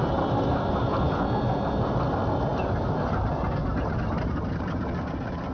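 Diesel locomotive engine running with a heavy, steady rumble, fading out gradually toward the end.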